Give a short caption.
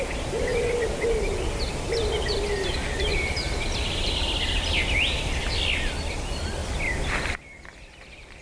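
Several songbirds singing at once, short chirps and trills overlapping throughout, over a steady low rumble.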